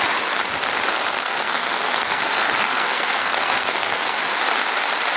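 Heavy storm rain falling steadily on a tarp overhead, heard from underneath it as a dense, even patter.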